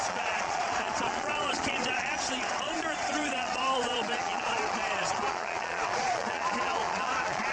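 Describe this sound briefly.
A stadium crowd cheering and shouting after a home-team touchdown, many voices overlapping in a steady, continuous roar.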